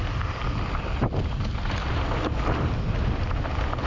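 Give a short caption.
Wind rushing over the microphone of a camera on a moving mountain bike descending a dirt trail, with the tyres rumbling and crunching over loose gravel.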